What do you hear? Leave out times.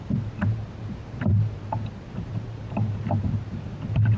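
Irregular hollow knocks and water slaps on a kayak hull.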